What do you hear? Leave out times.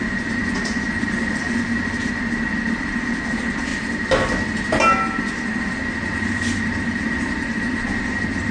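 Thermomix TM6 running at low stirring speed while heating, a steady hum with a thin high tone. Stainless steel bowls clank a few times.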